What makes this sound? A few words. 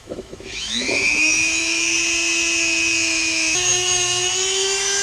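rotary tool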